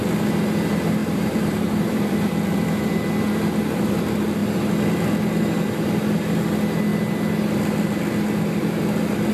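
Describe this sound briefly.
Tour helicopter in flight, heard from inside the cabin: a loud, steady low drone of engine and rotor with a faint high whine and hiss, unchanging throughout.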